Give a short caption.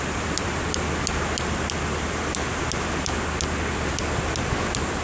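Hammer driving a tent peg into grassy ground.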